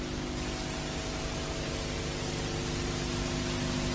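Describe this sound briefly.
Steady hiss under a low droning hum made of several held tones, slowly growing louder.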